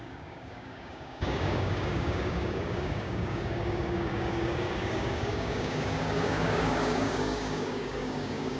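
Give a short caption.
A field of USRA Stock Car V8 engines racing around a dirt oval.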